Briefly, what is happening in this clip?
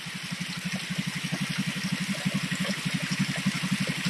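Heavy rain falling steadily and splashing on a wet, puddled concrete yard, with a steady low hum underneath.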